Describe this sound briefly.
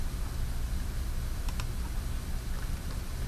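Typing on a computer keyboard.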